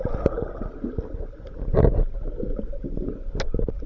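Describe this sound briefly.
Muffled underwater sound picked up by a camera in a waterproof housing: water moving and gurgling against it, with a steady low drone underneath and several sharp knocks or clicks.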